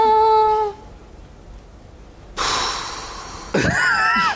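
A woman's unaccompanied voice holds the final sung note for about a second and stops. After a pause comes a sudden loud breathy gasp, then a short burst of laughter near the end.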